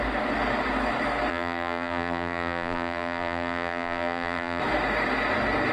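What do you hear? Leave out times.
A heavy diesel engine idling steadily: a low rumble with a constant hum, no change in speed.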